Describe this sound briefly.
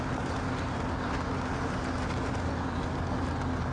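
HO scale model trains running on the layout's track: a steady rumble of motor and wheels with dense fine ticking.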